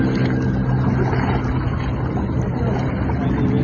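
A steady low hum over an even rushing noise.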